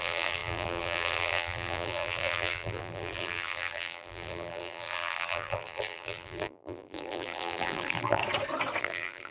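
Kitchen tap running into a stainless steel bowl of popcorn kernels while hands stir and rub the kernels in the water to wash them, with small clicks and rattles of kernels. The sound breaks off briefly about six and a half seconds in.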